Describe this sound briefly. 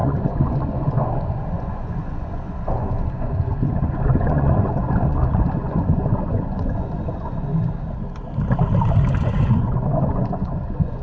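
Underwater sound of a diver breathing through a scuba regulator.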